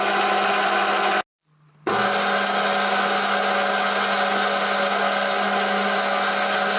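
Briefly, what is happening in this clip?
Small metal lathe running steadily: a constant motor and gear-drive hum with several steady tones.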